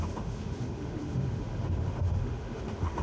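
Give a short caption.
Typhoon rain pouring steadily, with repeated short low gusts of wind buffeting the microphone.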